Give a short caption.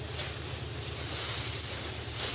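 Wind rumbling on the microphone, with short bursts of rustling from bundles of cut grass being handled and laid on a hut's thatch.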